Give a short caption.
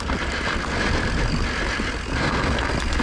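Mountain bike riding fast down a dry, rocky dirt trail.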